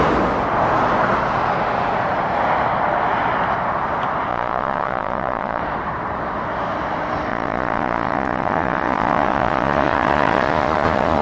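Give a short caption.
Motorway traffic: tyre and engine noise of heavy lorries and cars passing, swelling and fading as each vehicle goes by, several times over.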